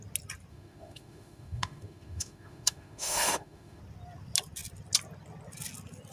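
Mouth sounds of eating raw sea urchin: scattered sharp, wet clicks and smacks, with one short, louder breathy rush about three seconds in.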